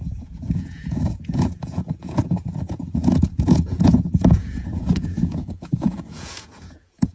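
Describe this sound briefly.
Close handling noise from a plastic N-scale trolley model being unscrewed with a precision screwdriver: a dense run of rubbing, scraping and small clicks of the driver and fingers on the body.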